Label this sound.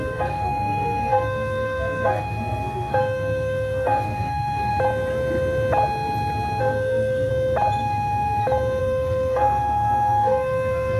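crossing alarm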